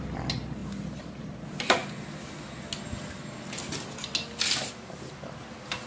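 Scattered small clicks and a short scrape of metal terminals and plastic connectors being worked loose as the spade terminal lugs are pulled off a motorcycle's stock horn by hand and tool. The sharpest click comes about two seconds in.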